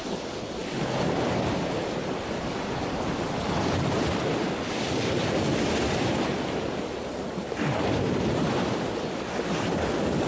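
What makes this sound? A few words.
sea waves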